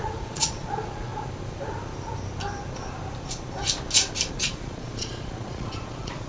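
Scattered light metallic clicks and taps of small hex nuts being handled and started by hand on a Eurorack module's pot and jack threads, coming in small clusters every second or two.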